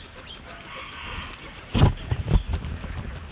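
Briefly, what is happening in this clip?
Guinea pig biting and chewing fresh grass close up: a few sharp crunches.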